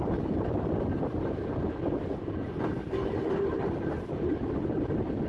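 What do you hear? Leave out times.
Volk's Electric Railway car running along its track.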